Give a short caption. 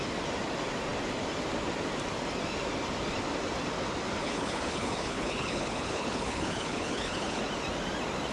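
Steady rushing of flowing creek water, an even hiss with no pauses.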